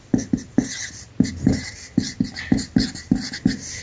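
Felt-tip marker writing on paper: a faint, quick run of short strokes, about three or four a second.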